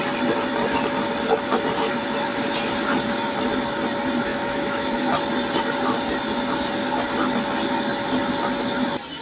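VacMaster 5-gallon wet/dry shop vacuum running in dry mode with a steady motor whine, sucking up leaves and dirt with scattered ticks and rattles of debris in the hose. The sound drops away abruptly about nine seconds in.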